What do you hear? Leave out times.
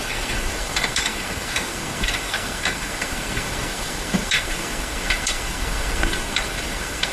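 Sparse, irregular metallic clicks of a wrench working a stubborn bolt loose, over a faint low rumble.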